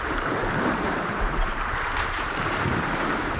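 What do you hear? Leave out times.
Steady rush and slosh of river water as an elephant wades through it, with wind rumbling on the microphone.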